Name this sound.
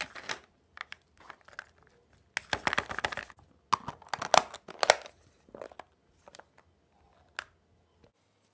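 packaging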